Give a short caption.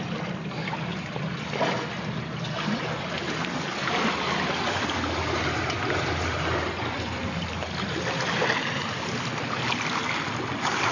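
Small waves washing against a rocky shoreline, a noisy wash that swells and fades, over a steady low hum.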